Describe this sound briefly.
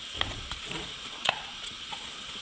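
Hooves of a ridden grey mare walking on tarmac: a steady clip-clop of sharp hoof strikes.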